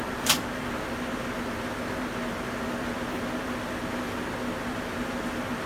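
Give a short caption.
Steady airliner cabin noise at cruise.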